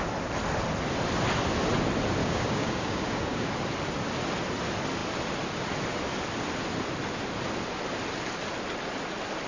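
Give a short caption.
Sea surf washing in, a steady rush of noise with slow swells.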